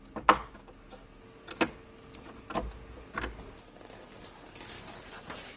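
Sharp plastic clicks and knocks, about four of them with the loudest about half a second in, as the grey plastic housing of a Blum SERVO-DRIVE drive unit is handled and clipped on. A soft rustle follows near the end.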